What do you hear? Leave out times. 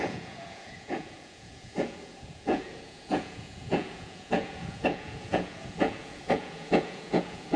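GWR 2884-class 2-8-0 steam locomotive No. 3850 accelerating with a train of coaches.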